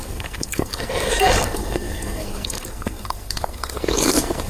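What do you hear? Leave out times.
Close-up eating sounds of spicy soupy instant ramen noodles.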